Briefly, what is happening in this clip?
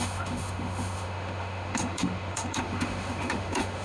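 Scattered light clicks and taps of fingers handling the plastic housing and wiring in an air fryer's base, over a faint steady hum.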